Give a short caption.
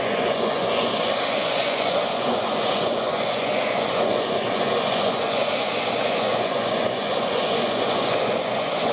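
Bernzomatic TS8000 propane torch burning at a high flame, a loud steady rushing hiss. It is turned up to heat an aluminum pipe to brazing temperature.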